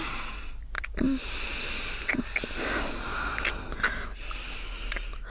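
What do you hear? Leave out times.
Kissing: repeated wet lip smacks and mouth clicks over breathy exhales and sniffs.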